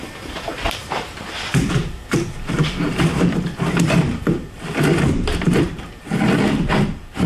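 Knocks and clatter of a chainsaw being set into wooden bar brackets on a wooden carryall: a run of uneven thunks and rattles over several seconds, then it settles.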